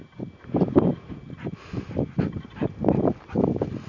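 Footsteps crunching and rustling through dry grass and dirt, a few soft steps a second.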